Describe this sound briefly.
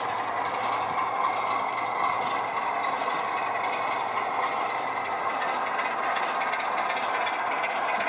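OO gauge model of a BR Class 25 diesel locomotive hauling its coaches along the track, a steady running noise throughout.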